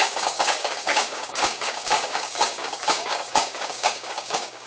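Baby activity jumper clattering and creaking in a steady rhythm, about two knocks a second, as a baby bounces in it.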